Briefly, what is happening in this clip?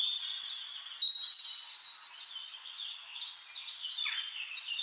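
Songbirds singing.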